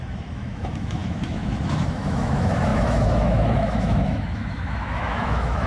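Jet airliner engines rumbling as an aircraft moves along the runway, swelling to their loudest about halfway through and easing off slightly after.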